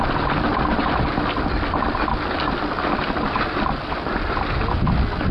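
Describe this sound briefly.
Bicycle rolling over stone paving: a low rumble with many small rattles and knocks.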